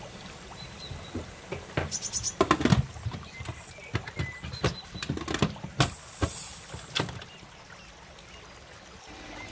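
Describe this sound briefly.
A wooden spoon stirs minced lamb and potatoes in an electric pressure cooker's metal inner pot.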